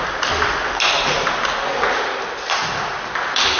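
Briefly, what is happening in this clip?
Table tennis rally.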